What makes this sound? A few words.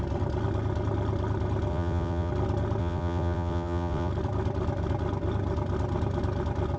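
V8 engine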